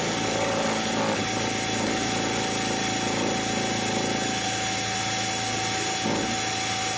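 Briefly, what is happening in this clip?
Harbor Freight 44991 mini mill running with a steady whine.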